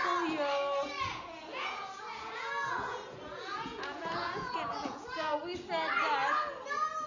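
Young children talking and calling out, several high voices overlapping.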